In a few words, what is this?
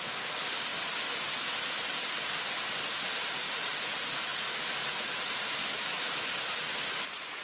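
stream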